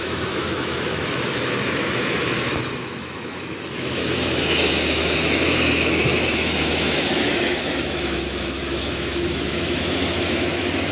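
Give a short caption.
Road traffic on a wet road: a fuel tanker truck's diesel engine running steadily under load, with tyres hissing on the wet asphalt as vehicles pass.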